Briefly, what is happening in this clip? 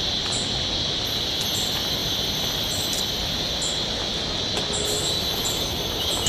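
Forest insects trilling in a faint, steady, high-pitched drone.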